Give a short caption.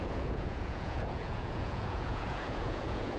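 Surf breaking against jetty rocks in a steady wash, with wind buffeting the microphone.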